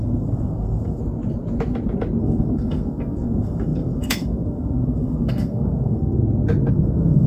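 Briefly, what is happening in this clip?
Scattered small metallic clicks and clinks of a wrench and hands working on the oil filter adapter of a 3.6 Pentastar V6 in a cramped spot.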